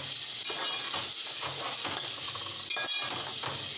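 Chicken and blended yogurt-tomato masala sizzling in hot oil in a metal pot, stirred with a metal spoon that scrapes against the pot several times.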